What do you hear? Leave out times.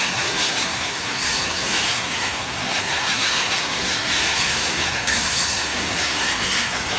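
A freight train of covered hopper cars rolls slowly past close by. The steel wheels clatter over the rail joints, with short high-pitched squeals from the wheels now and then.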